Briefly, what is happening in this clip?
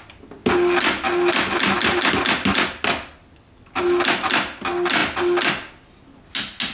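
Mehano Barbie toy typewriter being typed on: runs of quick plastic key clicks with short pauses between them.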